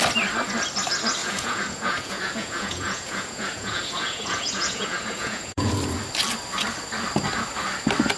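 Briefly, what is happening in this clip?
Puppies whimpering and yapping, with a steady high-pitched hum in the background.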